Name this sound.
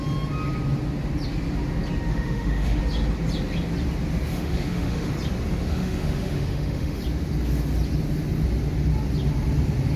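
engine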